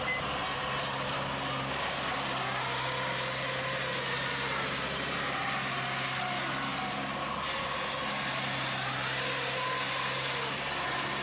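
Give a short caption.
Engine of a homemade straw-gathering machine, built from an old rice harvester, running steadily under a dense hiss of rain and wind on the microphone.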